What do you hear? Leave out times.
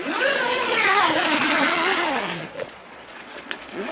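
A motor vehicle's engine revving.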